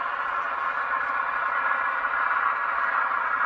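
Sound decoder of an N gauge Graham Farish Class 55 Deltic model playing its twin Napier Deltic diesel engine sound through twin small speakers, a steady running drone.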